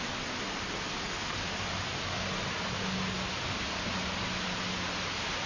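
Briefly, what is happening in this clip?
Waterfall pouring over stepped rock ledges at close range.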